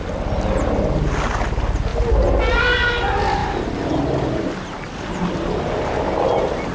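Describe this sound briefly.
African elephants trumpeting and squealing in a string of separate calls.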